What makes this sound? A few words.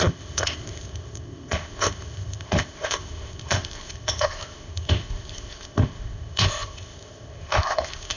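hatchet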